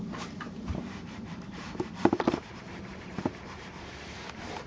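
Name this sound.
iron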